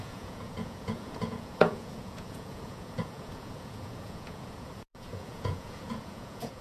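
Small plastic miniature toys being handled and set down on a tabletop: a scattering of light clicks and taps, the clearest about one and a half seconds in.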